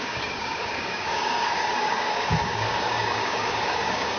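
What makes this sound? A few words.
machine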